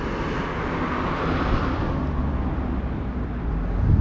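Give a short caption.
A car driving past on the road.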